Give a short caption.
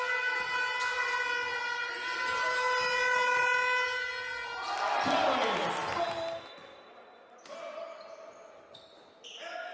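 Basketball game sound in an indoor hall: a ball bouncing on the hardwood court.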